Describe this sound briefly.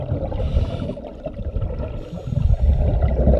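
Scuba diver breathing through a regulator, heard underwater.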